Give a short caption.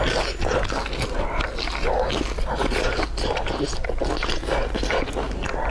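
Close-miked biting and chewing of crisp-crusted fried filled cakes: a dense run of crunches and mouth sounds throughout.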